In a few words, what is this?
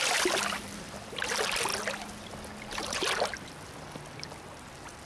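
footsteps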